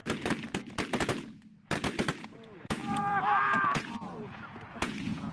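Several hunters' shotguns firing at a flock of ducks overhead: a rapid, overlapping volley of shots over about two seconds, followed by a few scattered single shots.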